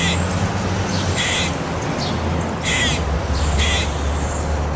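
Outdoor birds calling: about half a dozen short, scratchy calls, a second or so apart, over a steady low rumble.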